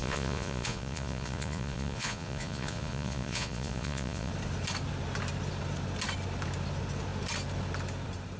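Tractor engine running steadily while pulling an under-row hoe, with a sharp metallic click about every 1.3 seconds. The sound fades out near the end.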